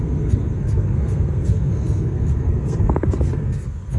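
Beach ambience: a steady low rumble of wind and sea. About three seconds in there is a brief faint pitched sound.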